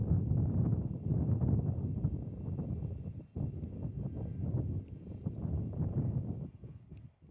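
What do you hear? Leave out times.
Gulfstream business jet's engines at takeoff power as it lifts off and climbs out. The low noise swells and fades unevenly with wind on the microphone.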